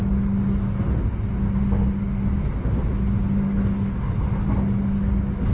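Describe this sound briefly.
A passenger train running along the track, heard from inside the carriage.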